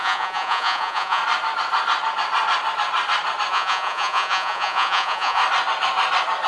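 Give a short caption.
Two MTH model steam locomotives running together on the track: a steady mix of their sound-system steam effects and the rolling rattle of wheels and motors.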